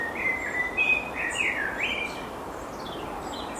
Birdsong on the Allotment - A1 and North Hill traffic in the background. Recorded using an Audio Technica AT8022 into a Zoom H4